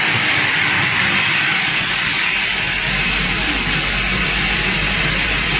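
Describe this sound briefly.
Wesort 6SXZ-68 optical colour sorter starting up and running on soybeans.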